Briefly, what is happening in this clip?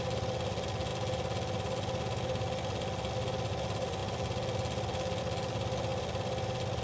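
Steady mechanical running noise with a constant hum of several fixed tones and a fine, even flutter, unchanging throughout.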